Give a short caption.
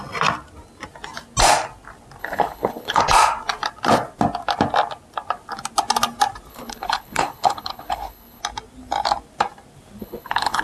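Plastic hair dryer casing being fitted and pressed back together by hand: irregular clicks, creaks and knocks of the shell halves seating.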